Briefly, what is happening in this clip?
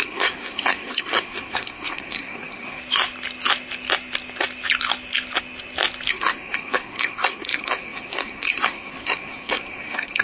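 Close-miked mouth sounds of crunching and chewing raw vegetables and rice, with many sharp, irregular crunches over a faint steady hum.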